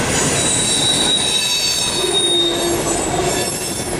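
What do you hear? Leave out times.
Diesel freight locomotive's air horn sounding two blasts as the train approaches.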